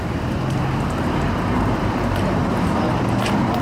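Outdoor street ambience: a steady low rumble with a few faint clicks near the end.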